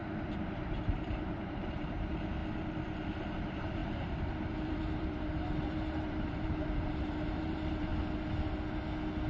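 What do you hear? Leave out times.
Truck-mounted borewell drilling rig's diesel engine running steadily, with a constant low hum.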